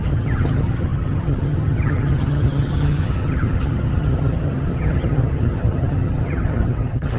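City street ambience: a steady low rumble of traffic, with a short high chirp repeating about every second and a half.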